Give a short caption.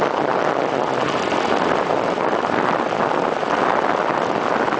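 Steady rush of wind over a camera microphone fixed to a bicycle's stem, on a fast downhill ride.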